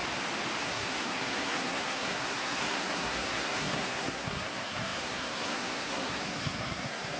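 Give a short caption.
Mountain river rapids rushing over boulders, a steady, unbroken noise of whitewater. Irregular low gusts of wind buffet the microphone.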